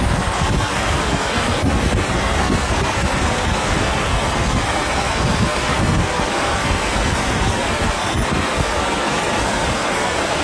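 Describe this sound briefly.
Heavy rain falling steadily on a tent, an even hiss.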